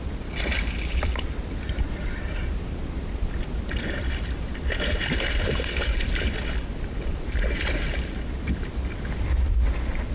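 Hooked catfish thrashing and splashing at the surface beside a kayak, in several bursts, the longest and loudest in the middle. A low rumble swells near the end.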